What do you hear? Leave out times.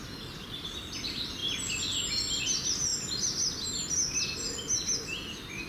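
Small songbirds singing and chirping continuously, many quick overlapping phrases, over faint outdoor background noise.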